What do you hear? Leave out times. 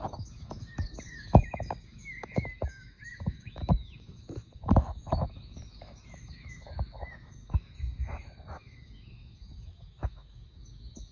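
Small birds chirping and twittering from a cat-TV bird video playing on a screen, over a steady thin high tone.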